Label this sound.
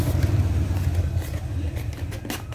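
paper rustling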